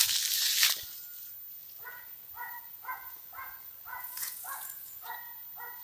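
A dog barking faintly, a steady run of about eight barks at two a second. Before the barks come a second or so of rustling, like footsteps through grass.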